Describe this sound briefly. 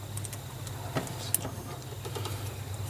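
Scattered light clicks and taps of hand work on wiring and small parts in an engine bay, over a steady low hum.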